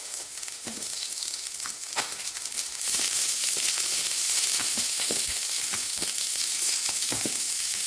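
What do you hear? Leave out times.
Eggs frying in hot oil in a small nonstick pan: a steady crackling sizzle with many small pops.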